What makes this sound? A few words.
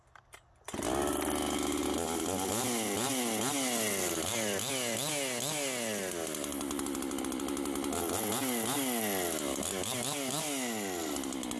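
chainsaw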